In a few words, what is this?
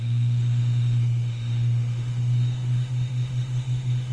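model train motor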